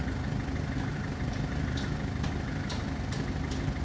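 Engine of a truck-mounted aerial lift idling steadily, with a handful of light clicks in the second half.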